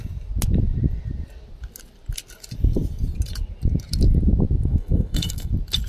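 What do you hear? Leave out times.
Fishing tackle handled in a boat: metal clinking and jangling among irregular knocks and bumps.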